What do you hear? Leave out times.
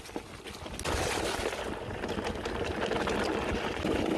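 Mountain bike rolling fast over a dirt track strewn with dry leaves: tyres crunching and the bike rattling in a dense clatter of small knocks over the bumps.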